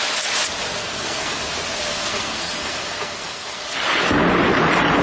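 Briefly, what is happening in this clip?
Heavy rain hissing steadily through a thunderstorm.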